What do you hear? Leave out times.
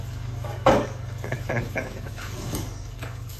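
Drywall being broken out of a wall with a long-handled tool: about six or seven irregular sharp knocks and cracks as the board is struck and pieces break away and drop. A steady low hum runs underneath.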